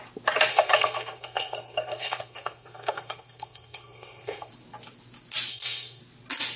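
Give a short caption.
A screwdriver and small metal parts clinking, tapping and scraping against a Corvair flat-six's cast-iron exhaust manifold and its nuts and lock tabs. These are irregular metal clicks with a few short scraping clusters.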